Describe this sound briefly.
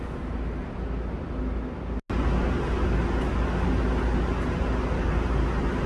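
Steady hum inside a light-rail car, with ventilation and heating noise and several low steady tones.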